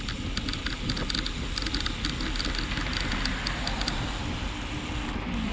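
Wind buffeting the microphone of a handlebar-mounted camera on a moving road bike, a dense low rumble with tyre and road noise, and light irregular ticking or rattling over it.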